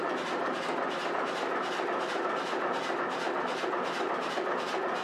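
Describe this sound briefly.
1925 Brons two-cylinder 40 hp engine running steadily, its strokes and valve gear making a fast, even rhythmic knock at a constant level.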